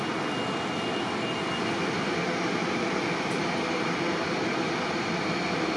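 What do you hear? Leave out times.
Steady rush of machinery and air noise in a large aircraft hangar, even in level throughout, with a faint high whine held underneath.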